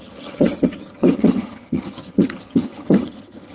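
Dry-erase marker writing on a whiteboard: a run of about a dozen short strokes with brief gaps between them.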